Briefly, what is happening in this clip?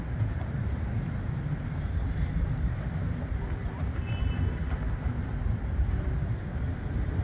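Outdoor city ambience.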